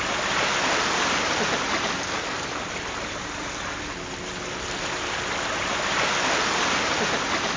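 Sea waves washing and breaking over jetty rocks, with wind buffeting the microphone; the noise swells and eases, and turns suddenly louder near the end.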